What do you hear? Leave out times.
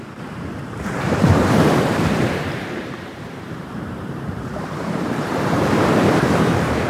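Ocean surf.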